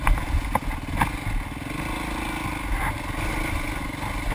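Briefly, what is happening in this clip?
Dirt bike engine revving up and down as the bike is ridden hard over a rough trail, heard close up from the bike, with low wind rumble and scattered clattering knocks from the bike over bumps; one sharp knock stands out late on.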